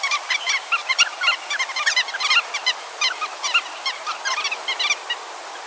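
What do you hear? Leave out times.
A flock of water birds calling: a steady stream of short calls.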